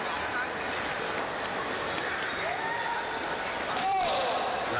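Steady crowd chatter and shouting voices from players and spectators, with one sharp knock a little over three and a half seconds in: a cricket bat striking a tennis ball.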